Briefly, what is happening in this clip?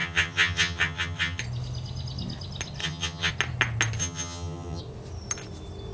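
A stone biface's edge being abraded with a stone to prepare a striking platform.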